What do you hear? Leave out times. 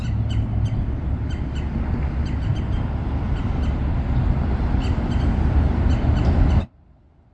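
Birds chirping over a low traffic rumble that swells steadily louder.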